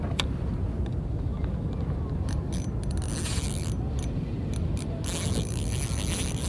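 Ultralight spinning reel being cranked to wind in the line, its gears whirring in two spells of about a second, starting about two and a half seconds in and again about five seconds in, with a few light clicks. Steady wind rumble on the microphone underneath.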